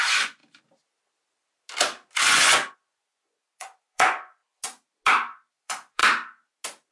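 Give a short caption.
Small magnetic balls clicking sharply and irregularly as short strips of them snap onto a block of balls.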